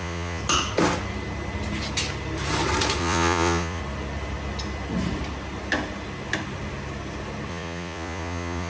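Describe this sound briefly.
Spanner and pliers clinking and knocking against metal bolts on a motorcycle engine.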